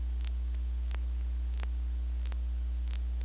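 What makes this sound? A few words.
film playback noise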